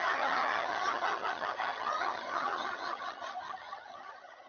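Several people laughing and chuckling, fading out toward the end.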